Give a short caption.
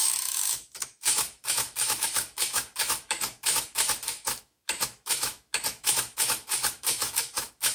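1926 Underwood four-bank portable typewriter being typed on steadily.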